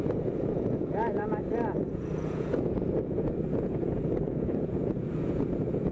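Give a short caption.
Motorcycle engine running with steady wind and road noise as the bike is ridden along.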